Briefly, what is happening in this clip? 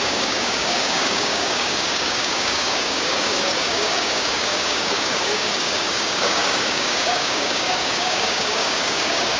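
Heavy rain pouring onto the surface of a large outdoor pool: a steady, dense hiss with a few brief louder swells.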